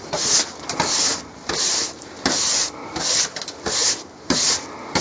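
Hand brush sweeping dust off a workbench top, about ten quick swishing strokes, roughly two a second.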